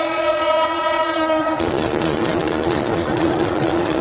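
Locomotive horn sounding one long, steady blast. About a second in, the sound cuts abruptly to a moving train: a steady horn tone under loud running noise from the train.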